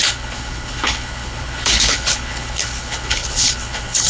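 Cardstock and small crafting tools being handled and set down on a desk: a handful of short rustles and light knocks, the loudest about two seconds in.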